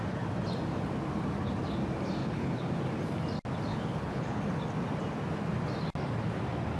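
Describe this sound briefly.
Outdoor ambience: small birds chirping over a steady low hum, broken by a few brief dropouts where recordings are spliced together.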